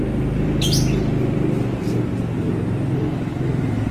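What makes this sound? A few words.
engine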